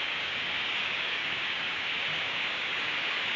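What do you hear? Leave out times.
Heavy rain falling steadily, a dense even hiss.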